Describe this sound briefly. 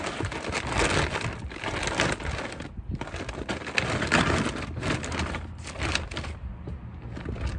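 Shopping bags and gear rustling and knocking as they are carried to and loaded into a minivan's open cargo area.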